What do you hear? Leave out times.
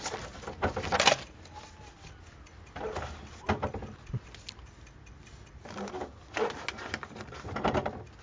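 Irregular rustling and clattering.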